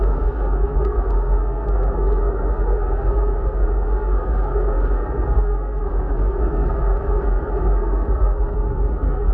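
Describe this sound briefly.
Steady wind buffeting and road rumble on a cyclist's camera microphone while riding on a wet road, muffled above the mid range.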